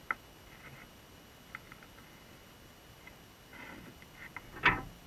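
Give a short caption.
Muffled underwater sound heard through a GoPro's sealed housing.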